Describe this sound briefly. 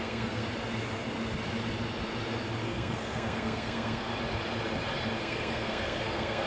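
Loaded container flat wagons of an intermodal freight train rolling past at speed.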